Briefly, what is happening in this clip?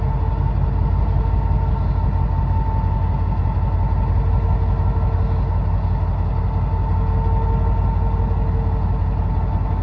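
Pakistan Railways GMCU-15 diesel-electric locomotive's engine idling steadily, with a fine even throb and a steady whine over it, while the locomotive is turned on a turntable.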